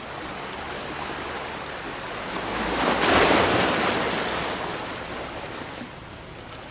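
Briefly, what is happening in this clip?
Ocean waves breaking on a beach.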